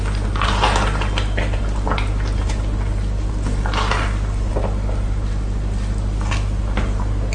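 Wooden spoon stirring a thick, slimy jute-leaf sauce in a pot, giving soft, irregular wet squelches over a steady low hum.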